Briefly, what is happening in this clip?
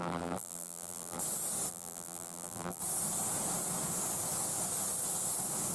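Gravity-feed paint spray gun hissing steadily as it sprays paint, over a steady low hum.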